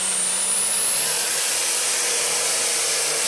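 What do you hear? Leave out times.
Diesel pickup truck engine revving up under load, its pitch rising slowly.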